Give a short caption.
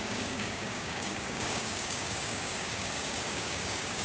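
Heavy rain falling steadily through leafy trees, a dense even hiss dotted with small drop taps.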